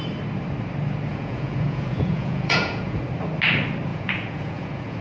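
A snooker shot: the sharp click of the cue tip striking the cue ball about two and a half seconds in, then a second loud crack a second later as the cue ball hits the object ball, followed by a lighter knock half a second after. A low steady hum runs underneath.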